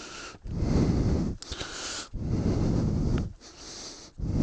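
A person breathing heavily right at the microphone, each breath in and out heard as a loud rush of about a second.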